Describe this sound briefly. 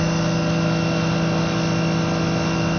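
Steady low machine hum, one strong low tone with several fainter steady tones above it, unchanging throughout.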